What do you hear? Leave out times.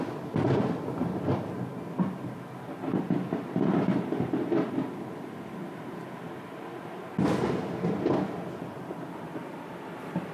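Aerial fireworks shells bursting: many sharp bangs and booms in irregular clusters, separated by short pauses, over a low continuous rumble.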